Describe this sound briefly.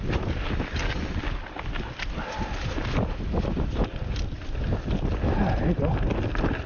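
Mountain bike riding along a leaf-strewn dirt trail: a steady low rumble of wind and ride vibration on the microphone, with frequent clicks and rattles of the bike over rough ground.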